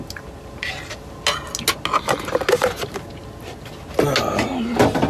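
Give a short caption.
Handling of a plastic protein-powder tub and scoop: scattered clicks and taps.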